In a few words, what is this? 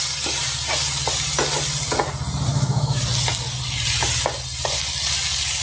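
frying onions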